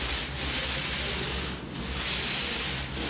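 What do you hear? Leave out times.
Paint roller with a high-nap (18 mm) wool cover rolling a full load of wet paint onto a wall.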